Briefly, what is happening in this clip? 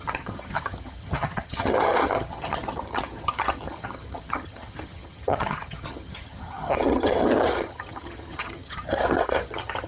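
Close-miked eating of cream pasta noodles: chewing with many short wet mouth clicks, broken by about five longer slurps spread through.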